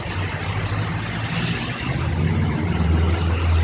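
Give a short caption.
Thunderstorm: heavy rain hissing steadily, over a low rumble that swells and eases.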